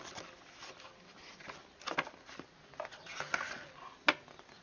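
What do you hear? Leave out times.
Paper rustling as the pages of a printed user's manual are leafed through and a folded instruction sheet is opened and refolded, in several spells of crinkling with sharp ticks.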